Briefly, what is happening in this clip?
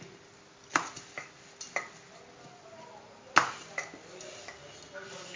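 Wooden rolling pin working a roti on a stone rolling board: scattered light knocks and clicks as the pin rolls, lifts and comes down on the stone, with a faint steady hum underneath.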